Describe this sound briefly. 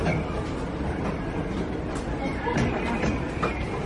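Steady low rumble of a large indoor hall, with indistinct voices in the background and a few light knocks.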